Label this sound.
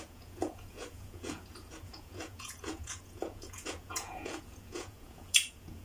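chewing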